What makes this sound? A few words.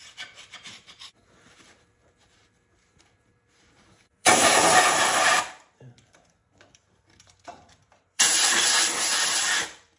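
sandpaper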